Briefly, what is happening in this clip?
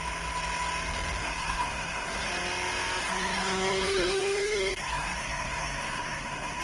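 Onboard sound of a Skip Barber formula race car's engine at racing speed.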